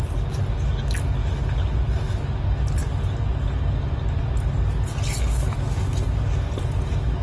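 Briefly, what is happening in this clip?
Steady low rumble inside a truck cab, with a man chewing food and a few faint mouth clicks.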